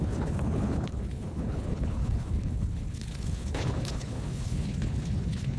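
Bushfire burning: a steady deep rumble with scattered sharp crackles and pops.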